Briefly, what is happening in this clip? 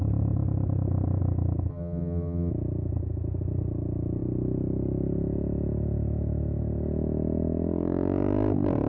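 Honda MSX125 (Grom) single-cylinder four-stroke engine running through a TYGA full stainless race exhaust with carbon can, heard from the rider's seat.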